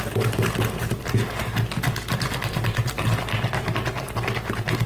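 Sticky glitter slime being stirred with a wooden popsicle stick on a plate: a run of soft, irregular clicks as the slime is worked and pulled.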